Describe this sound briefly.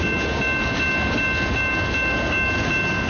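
Freight cars of a long mixed freight train rolling past at close range: a dense, steady rumble of steel wheels on rail with a regular clacking of wheel sets over the joints, under a steady high-pitched squeal.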